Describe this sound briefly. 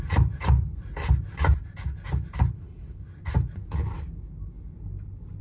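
Knife chopping on a cutting board: runs of sharp, irregular strokes with short pauses between them.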